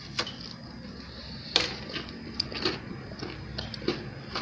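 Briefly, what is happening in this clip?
A hard chocolate-coated alfajor being bitten and chewed close to the microphone.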